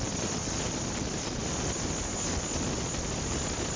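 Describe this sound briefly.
Steady wind and road noise of a car driving at speed: a constant deep rumble under a hiss, with wind on the microphone.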